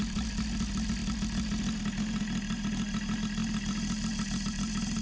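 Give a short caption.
Saito FG-33R3 three-cylinder four-stroke radial petrol engine turning an 18x8 propeller on a model plane, running steadily at an even speed.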